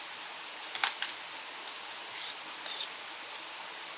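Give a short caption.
A steady rush of running stream water.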